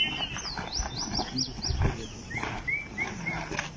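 Birds calling in the surrounding trees: a quick series of high, rising chirps, about five a second, followed a little later by a few shorter, lower chirps.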